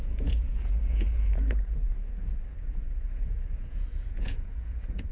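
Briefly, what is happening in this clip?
Car cabin noise while driving slowly on a wet street: a steady low engine and road rumble with irregular clicks and rattles.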